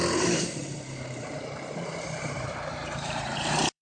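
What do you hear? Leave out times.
Pitbike and quad bike engines running and revving, their pitch rising and falling again and again as they ride.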